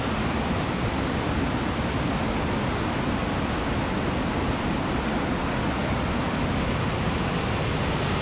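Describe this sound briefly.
A large waterfall in heavy flow, close to the microphone: a loud, steady rush of falling water that never lets up.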